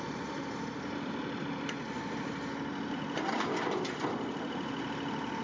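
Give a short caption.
Bobcat E42 compact excavator's diesel engine running steadily with its hydraulics working as the boom swings back from the dump trailer after dropping a chunk of concrete stairs.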